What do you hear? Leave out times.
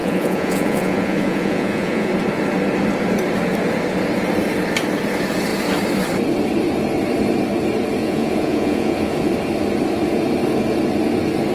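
Gas-fired melting furnace burner running with a steady rushing noise.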